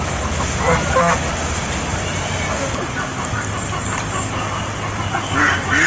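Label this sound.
poultry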